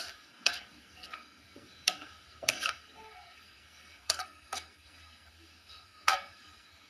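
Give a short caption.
Bitter melon slices being stir-fried in a wok: a metal utensil stirs and scrapes the pan with sharp clinks, over faint sizzling.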